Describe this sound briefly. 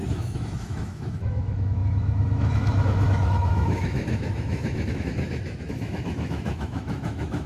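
Freight trains pulled by several diesel-electric locomotives passing close by, engines running and wheels clattering over the rails, in a series of abrupt cuts.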